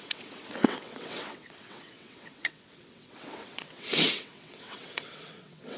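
Scattered small clicks and knocks from a short winter ice-fishing rod and its reel as a groundbait feeder is lowered into the hole, with a sharp click about half a second in and a short breathy noise a little after three and a half seconds in.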